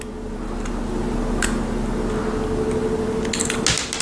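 Small metal clicks of a precision screwdriver working at the battery retaining pin of a quartz watch: one click about one and a half seconds in, then a quick run of clicks near the end as the button-cell battery pops out onto the wooden table. A steady low hum lies under it.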